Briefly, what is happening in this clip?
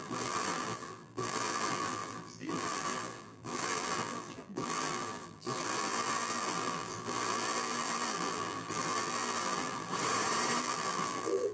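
Countertop electric blender pulsing through thick jackfruit mash.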